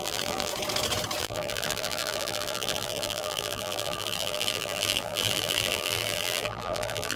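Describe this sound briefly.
Wood lathe spinning a large wooden blank while a hand-held turning tool roughs it down: a fast, even rapping chatter as the tool bites the out-of-round wood, over the steady hum of the lathe, with a few brief breaks in the cutting.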